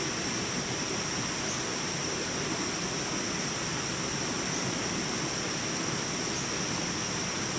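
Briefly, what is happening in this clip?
Small jungle-stream rapids rushing steadily, with a continuous high-pitched insect chorus over the water.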